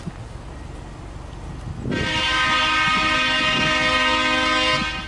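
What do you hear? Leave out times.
Subaru Impreza WRX STI's turbocharged flat-four engine idling at the exhaust.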